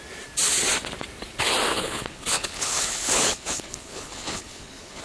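Footsteps crunching over snow and thawing ground: three crisp crunches about a second apart, with small clicks and rustles between them.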